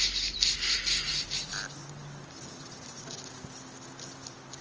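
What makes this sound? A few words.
knife cutting paper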